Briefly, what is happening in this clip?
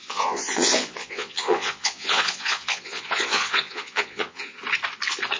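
Close-miked eating sounds: wet chewing, smacking and crunchy bites of spicy raw oyster salad with boiled pork and kimchi, coming in irregular bursts with a few louder bites.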